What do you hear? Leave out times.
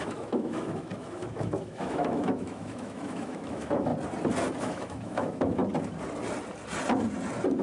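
Small boat being pushed and poled through broken floating ice: ice chunks grinding and scraping along the hull, with irregular sharper knocks of ice and pole against the boat.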